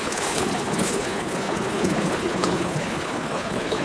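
Steady rushing hiss of flowing river water, with a few faint ticks of brush or twigs.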